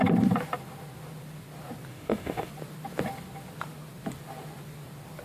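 Nylon paracord being pulled and handled on a wooden board: a loud rustling swish in the first half second, then scattered faint clicks and taps.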